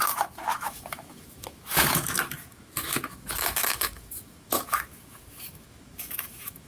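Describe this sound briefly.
Plastic surprise eggs and small plastic toy pieces being handled and opened by hand in a plastic bucket: irregular bursts of crackling, scraping and rubbing plastic, with pauses between them.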